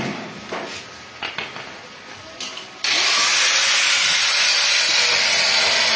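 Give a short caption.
A rapid series of about a dozen hammer strikes on the steel door's fittings, tapering off.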